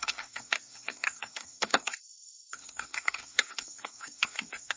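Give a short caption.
Quick, irregular clicking of keyboard typing.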